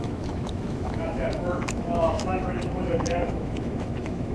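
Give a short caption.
A person chewing a mouthful of creamy mac and cheese, with a few sharp clicks of a metal fork against the dish.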